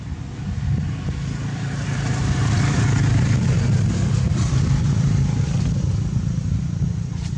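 A passing engine: a low, steady hum that swells over a few seconds, is loudest around the middle, then slowly fades.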